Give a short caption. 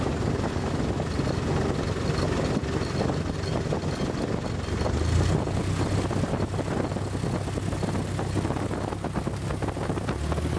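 Piper L-21 Super Cub landing on a grass strip, heard from inside the open-sided cockpit: the engine's steady drone under a rush of wind.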